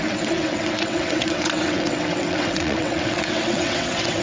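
Wheel-on bicycle trainers whining steadily as riders pedal, one even hum that wavers slightly, with a few light ticks now and then.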